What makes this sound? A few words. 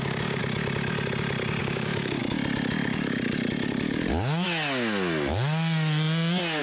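chainsaw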